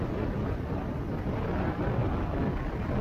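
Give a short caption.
Wind buffeting the microphone of a rider moving along on an electric bike: a steady low rumble of rushing air, with a faint steady tone underneath.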